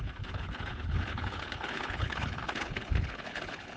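Metal shopping cart rattling and jangling steadily as it is dragged on a rope over hard, dry dirt.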